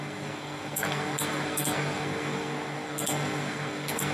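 Computer mouse clicking: about ten faint, sharp clicks, several in quick pairs, over a faint steady electrical hum.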